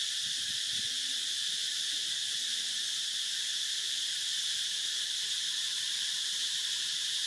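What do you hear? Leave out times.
Steady, high-pitched insect chorus, an unbroken shrill buzz.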